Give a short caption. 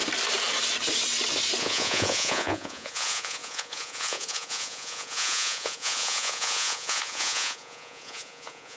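Polystyrene foam packing and cardboard scraping and rustling as a printer is pulled from its box. After a cut, scattered plastic clicks and short rustles of the printer being handled, growing sparse over a faint steady hum.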